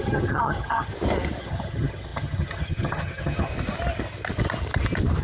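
A galloping horse's hooves on turf, heard as a scattered run of dull thuds in the middle, with voices in the background at the start.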